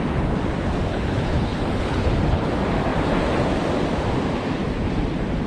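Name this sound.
ocean surf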